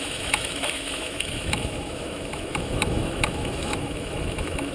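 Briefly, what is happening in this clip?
Mountain bike descending a dirt trail, heard from a GoPro: wind buffeting the microphone, tyres rolling over dirt, and frequent rattles and clicks from the bike over the bumps.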